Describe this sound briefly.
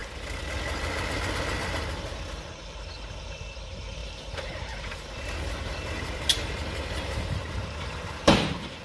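Diesel earthmoving machinery, a bulldozer and a dump truck, running steadily.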